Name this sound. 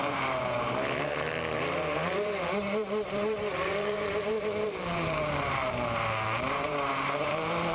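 dirt bike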